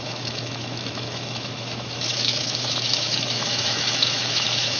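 Melted butter sizzling in a frying pan as fresh garlic is grated into it. The sizzle grows clearly louder about two seconds in.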